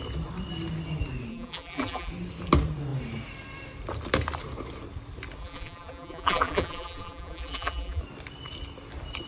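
A metal ladle knocking against a stainless-steel stockpot several times while stirring broth, the loudest knock a little under two and a half seconds in. A faint low wavering sound runs between the first few knocks.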